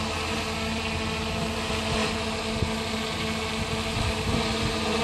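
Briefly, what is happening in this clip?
Steady hum of a running engine, several even tones over a rushing background.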